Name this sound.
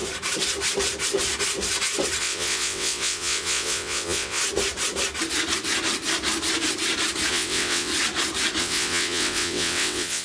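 sanding block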